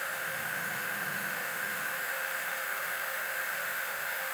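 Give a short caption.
Home-built CNC router's spindle running with a steady whine while its cutter mills foam, over the rush of the dust-collection vacuum.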